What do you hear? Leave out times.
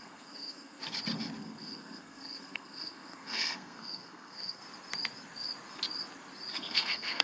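Metal parts of a telescope finder being handled and screwed together by hand.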